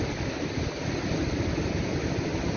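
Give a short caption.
Sea surf breaking offshore and washing over and around shoreline rocks: a steady wash of water noise.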